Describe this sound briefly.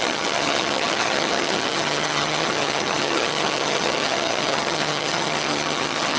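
Rows of terry towel weaving looms running together, making a loud, steady, unbroken din.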